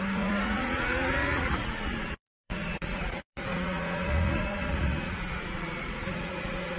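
Ferrari SF71H Formula 1 car's 1.6-litre turbocharged V6 heard onboard, rising in pitch as it accelerates for about two seconds, then running steadily at a lower pitch. The sound cuts out completely twice, briefly, around two and a half seconds in.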